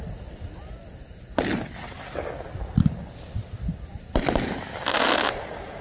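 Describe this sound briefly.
A multi-shot consumer fireworks cake firing.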